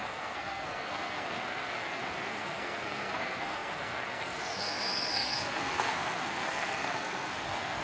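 Steady rush of cars driving through a deeply flooded street, with water churning around their wheels. About halfway through, a high-pitched squeal sounds for about a second.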